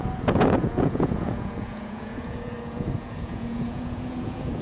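Wind buffeting a phone's microphone, heaviest in the first second or so, with a faint steady engine drone underneath.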